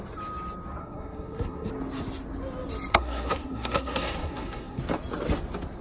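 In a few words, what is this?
footsteps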